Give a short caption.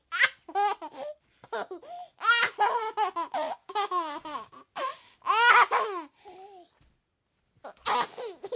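A baby laughing.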